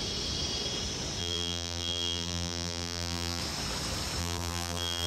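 Steady rush of a flowing mountain stream, with a few short, faint high chirps over it.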